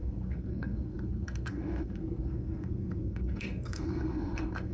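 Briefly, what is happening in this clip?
Hen's eggs being cracked by hand: a scattered series of faint, sharp clicks and cracks of eggshell breaking and being pulled apart.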